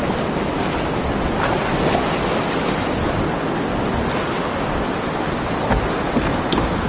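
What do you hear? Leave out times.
Surf breaking and shallow water washing around the hulls of a sailing kayak, with steady wind noise on the microphone.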